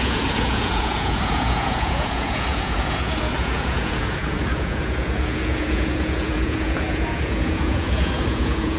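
Street traffic on a rain-soaked road: tyres hissing on the wet pavement under a steady rumble of passing vehicles, with a steady engine hum joining about five and a half seconds in.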